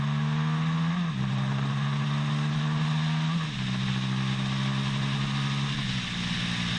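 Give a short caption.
Suzuki SV650X's V-twin engine running steadily at speed.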